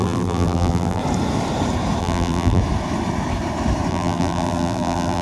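Propane burner under a crawfish boil pot, running with a steady low, even noise.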